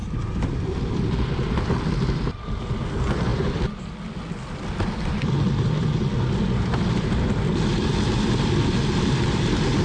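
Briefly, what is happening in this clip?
Lego City trains rolling on plastic track close to the microphone.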